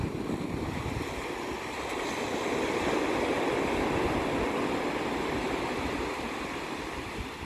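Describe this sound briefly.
Ocean surf breaking and washing up a sandy beach.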